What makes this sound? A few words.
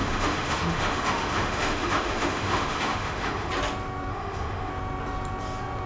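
sewing machine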